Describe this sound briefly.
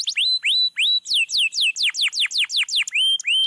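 Domestic canary singing.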